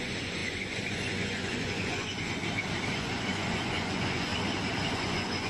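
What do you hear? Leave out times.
Railway ballast cleaning machine at work: its engine and digging and screening machinery run with a loud, steady, continuous mechanical din.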